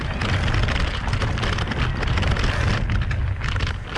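Wind buffeting the microphone and an e-bike's tyres rumbling over a rough dirt forest trail, with frequent short knocks and rattles as it rides over bumps.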